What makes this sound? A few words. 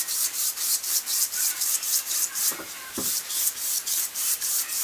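rubbing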